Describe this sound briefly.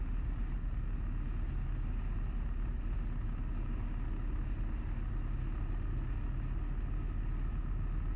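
Motorcycle engine running steadily at cruising speed, heard from the moving bike as an even, low-heavy drone.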